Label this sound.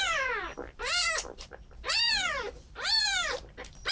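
kitten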